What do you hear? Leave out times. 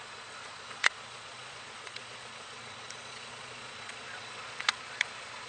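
Distant SM42 diesel shunting locomotive running as it pulls a passenger train away, a steady low engine hum under an even haze of noise. Four sharp clicks cut through it.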